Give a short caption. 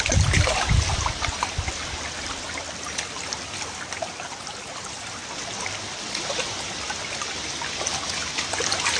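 Shallow tidal river water trickling and lapping at the edge of a mud bank, with many small ticks and pops.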